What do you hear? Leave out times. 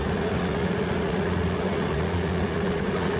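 Caterpillar 980 wheel loader's diesel engine running steadily while its reversing alarm beeps in two spells.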